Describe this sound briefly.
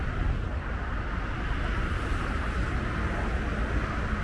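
Steady outdoor noise while moving along an elevated bike lane: low wind rumble on the microphone over a constant hiss of road traffic from below.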